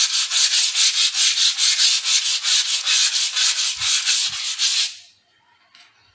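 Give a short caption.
Hand-sanding a varnished wooden panel door with a folded sheet of sandpaper: fast, even back-and-forth rasping strokes.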